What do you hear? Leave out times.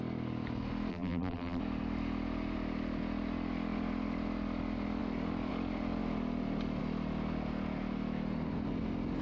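Dirt bike engine running under way along a dirt road, its pitch rising and falling several times as the throttle is opened and closed.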